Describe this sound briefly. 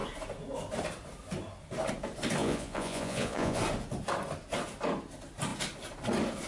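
Items being picked up and set down on a table: irregular knocks and clatters with short rustles between them.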